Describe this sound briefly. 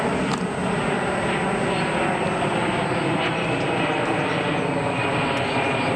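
Twin-engine jet airliner climbing out and passing overhead.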